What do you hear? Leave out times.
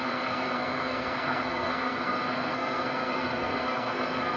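Large metal lathe running steadily while machining the hub of a bronze ship propeller. It makes a steady machine drone with several steady tones on top, unchanging throughout.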